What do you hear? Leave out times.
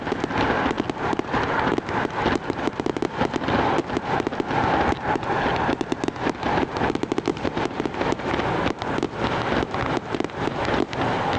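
Aerial fireworks display: many shells and crackling stars going off in rapid, nearly continuous bangs and crackles.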